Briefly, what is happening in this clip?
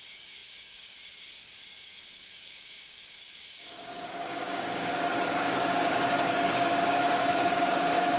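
Metal lathe turning a steel shaft, the tool cutting with a steady high-pitched ringing as chips stream off.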